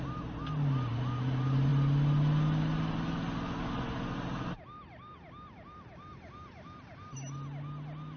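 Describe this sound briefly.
A car engine revving and pulling away, its pitch gliding up and down.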